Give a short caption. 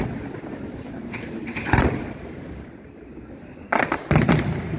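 Aerial fireworks shells bursting: an irregular series of sharp bangs.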